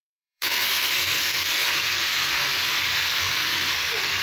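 Boiled spaghetti dropped into hot oil and butter in a pot, the fat sizzling loudly. The sizzle starts suddenly about half a second in and holds steady, easing only slightly.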